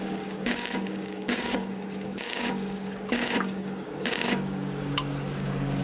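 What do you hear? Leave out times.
Sharp metallic clicks and clinks from a steel roller chain and welding rod on a steel plate, with spells of stick-welding arc crackle as the chain is tack-welded to the plate.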